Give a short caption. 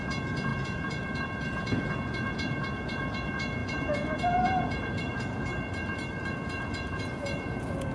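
Railroad crossing warning bell ringing steadily at a grade crossing up the line, a continuous rapid ringing. A few short bird chirps sound over it.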